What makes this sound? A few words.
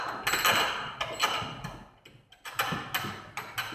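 battle rope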